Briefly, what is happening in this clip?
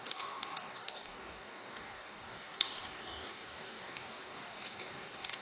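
Irregular small clicks and light metallic taps as steel e-cigarette parts are handled and set down on a work mat.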